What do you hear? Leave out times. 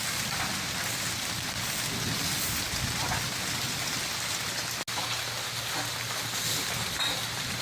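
Steady rain falling, an even hiss throughout.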